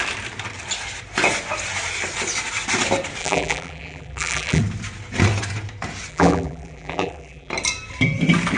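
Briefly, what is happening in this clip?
Handling noise from unpacking a new LG refrigerator compressor: cardboard box flaps rustling and scraping, with irregular knocks and metallic clinks as the heavy compressor is lifted, turned and set down.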